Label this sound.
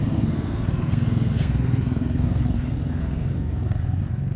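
engine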